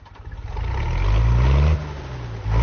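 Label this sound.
engine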